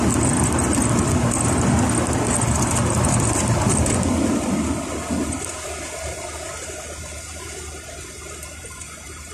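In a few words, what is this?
car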